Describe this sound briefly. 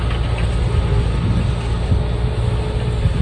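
Kubota M7060 tractor's diesel engine running steadily, a low rumble with a faint steady hum above it.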